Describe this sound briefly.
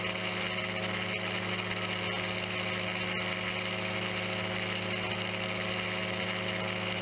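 Aerochute powered-parachute microlight's engine and propeller running steadily in cruise, heard close up from the pilot's seat.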